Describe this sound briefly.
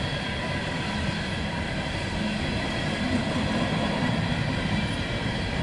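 Empty open-top coal hopper cars of a freight train rolling steadily past at close range: a continuous rumble of steel wheels on rail, with steady high-pitched wheel squeal ringing over it.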